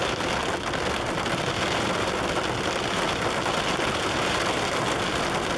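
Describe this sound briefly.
Steady rain pattering on a car's roof and windows, heard from inside the car.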